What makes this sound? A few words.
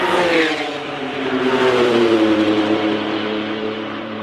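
car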